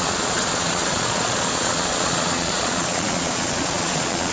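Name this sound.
stream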